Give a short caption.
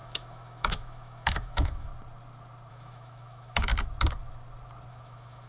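Computer keyboard being typed on slowly: about eight separate keystrokes in small clusters with long pauses between, as a hard-to-spell word is entered. A faint low steady hum lies underneath.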